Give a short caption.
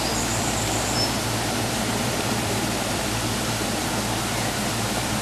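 Small waterfall spilling over a low stone wall from a spring-fed pool: a steady rush of falling water.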